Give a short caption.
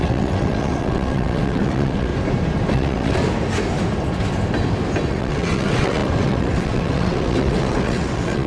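Mixed freight train of boxcars, tank cars and covered hoppers rolling past: a steady, loud rumble of steel wheels running on the rails.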